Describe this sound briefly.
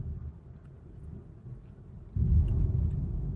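Thunder.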